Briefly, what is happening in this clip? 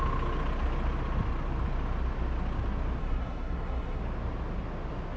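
City street traffic: a steady rumble of car engines and tyres that slowly gets quieter.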